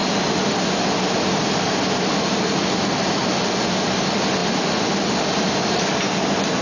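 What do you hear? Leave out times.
Steady roar of a glassblowing furnace and the workshop's extraction running, with a steady low hum and a faint high whine.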